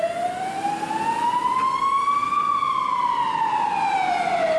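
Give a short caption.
Street traffic noise.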